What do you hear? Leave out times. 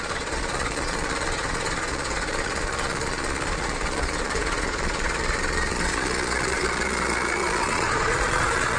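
Mitsubishi Canter truck's diesel engine running steadily while driving the hydraulic hoist that tips the dump body up.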